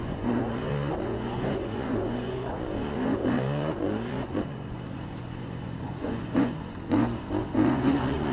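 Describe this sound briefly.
Dirt bike engine heard from the rider's own bike, revving up and dropping back again and again as it is ridden through the gears, with a few sharp knocks along the way.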